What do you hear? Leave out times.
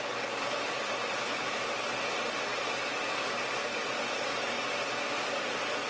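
High-pressure gas wok burner running with a steady rushing hiss of gas and flame.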